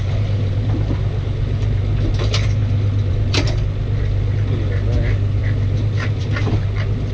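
Outboard motor idling steadily, a constant low hum, with a couple of sharp knocks and some lighter clicks from handling on the deck.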